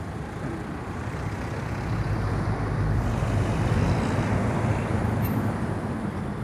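Road traffic noise from trucks and cars queued in a traffic jam, engines running with a steady rumble. It swells louder around the middle, then eases back.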